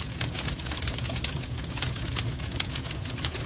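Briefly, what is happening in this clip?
Wood fire crackling in a fireplace.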